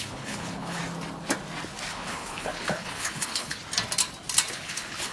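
Light clicks and knocks from an aluminium folding ladder being handled and climbed, coming more often over the last couple of seconds.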